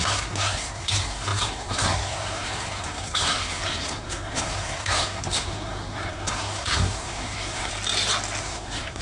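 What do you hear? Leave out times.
Chili sambal frying in a wok, stirred and scraped with a metal utensil: a steady sizzle broken by many irregular scrapes and clicks of metal on the pan.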